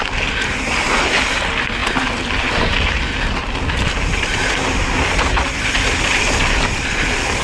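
Wind buffeting the microphone of a mountain bike riding a dirt trail at speed, a heavy low rumble, with tyre noise and scattered short clicks and rattles from the bike; it gets louder about two and a half seconds in.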